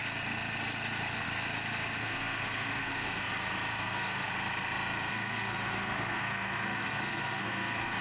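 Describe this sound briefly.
2004 Carlton SP4012 stump grinder running at a steady speed, its engine hum unchanging, with spells of higher hiss coming and going as the cutter wheel works at the stump.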